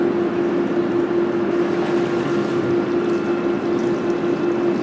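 Steady hum of an industrial dip-tank plant: one constant mid-low tone over an even, rushing noise.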